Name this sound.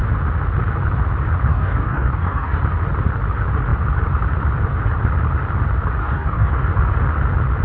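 aircraft engine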